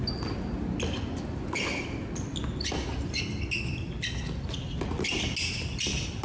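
Tennis ball struck by rackets and bouncing on a hard court during a doubles rally: single sharp hits about one and a half and two and a half seconds in, then a quick flurry of hits near the end as the players exchange volleys at the net.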